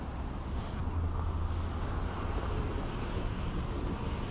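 Steady road traffic noise from cars and heavier vehicles passing on a multi-lane road, with a low rumble of wind on the microphone that swells briefly about half a second in.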